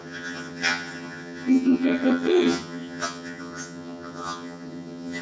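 People gulping soda from plastic cups: a quick run of loud swallows about one and a half seconds in, with a light click or two, over a steady low hum.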